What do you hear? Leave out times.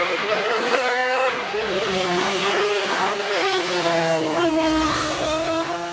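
Osella PA21 JRB sports prototype race car's engine revving hard, its pitch climbing and dropping sharply again and again through gear changes and corners.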